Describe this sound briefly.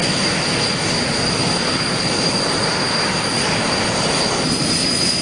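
Canadair CT-114 Tutor jets taxiing past, their single J85 turbojet engines whining steadily at taxi power over a broad rush of exhaust noise.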